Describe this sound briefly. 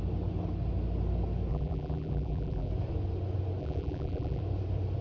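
Amazon Prime delivery van's engine running with a steady low rumble as the van turns around.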